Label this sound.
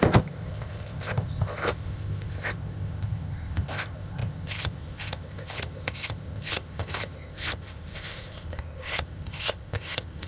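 utensils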